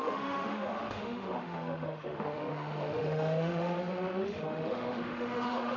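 Several race car engines running at once, their pitches rising and falling as the cars accelerate, shift and pass. A short high whine sweeps up and down about four and a half seconds in.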